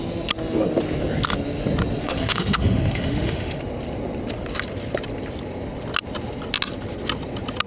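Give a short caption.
Metal climbing hardware on a tree climber's harness clinking, with twigs snapping and scraping close to the head-mounted camera as the climber moves through the branches, many short sharp clicks over a steady low rumble.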